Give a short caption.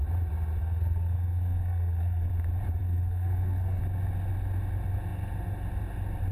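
Honda CBR500R parallel-twin engine through a Two Brothers aftermarket exhaust, running under way.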